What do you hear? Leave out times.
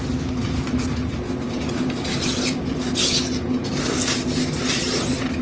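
Handling sounds of fiberglass antennas and a cardboard shipping tube on a workbench: a few light knocks and clicks.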